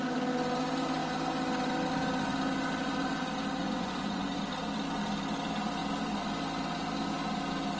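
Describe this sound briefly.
Diesel engine of a 2023 Bobcat CT1025 compact tractor running at a steady speed as the tractor drives.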